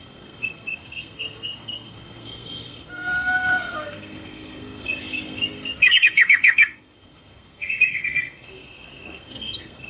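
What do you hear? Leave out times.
Female yellow-vented bulbul (trucuk) calling.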